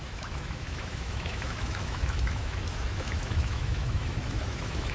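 Steady rain falling, many small scattered drop impacts over a low rumble.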